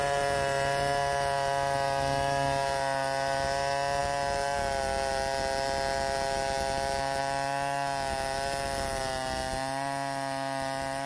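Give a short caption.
Stihl 070 two-stroke chainsaw ripping lengthwise through a log.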